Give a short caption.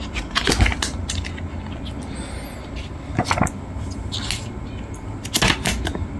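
Product packaging being opened and handled by hand: irregular clicks and taps, with rustling and short tearing or snipping sounds.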